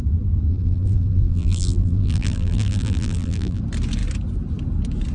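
Potato chips crunching while being eaten, a run of crisp crackles from about one and a half seconds in lasting a few seconds, over the steady low rumble of a car driving, heard from inside the cabin.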